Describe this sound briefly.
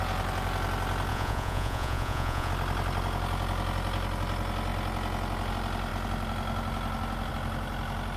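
Kioti DK5310 HST tractor's diesel engine idling steadily.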